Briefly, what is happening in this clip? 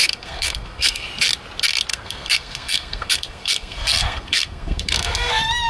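Hand socket ratchet on an extension being worked back and forth to snug down small 10 mm bolts.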